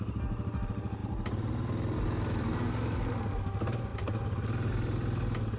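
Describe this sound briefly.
ATV engine running steadily at low revs in deep mud, with many sharp clicks and knocks through it.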